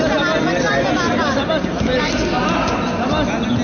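Several people's voices shouting and talking over one another at a wrestling bout, with a single thud about two seconds in.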